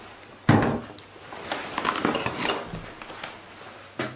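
A full-frame DSLR and lenses being lifted out of a camera backpack's padded nylon compartments: a knock about a second in, then rustling of fabric and foam dividers with small knocks, and a few sharp clicks near the end.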